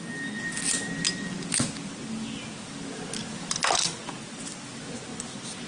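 A few sharp metallic clicks and taps of needle-nose pliers and small treble hooks being handled and set down on a tabletop, with the loudest cluster of clicks about three and a half seconds in.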